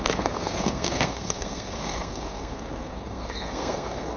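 A plastic bag crinkling in a few short rustles during the first second or so, then faint outdoor background.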